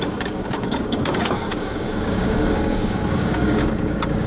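A car running, heard from inside the cabin: a steady low engine and road rumble, with a few light clicks in the first second and a half.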